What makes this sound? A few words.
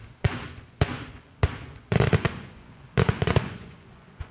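fireworks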